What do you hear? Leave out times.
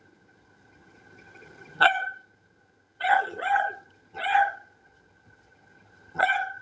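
Beagle puppy barking.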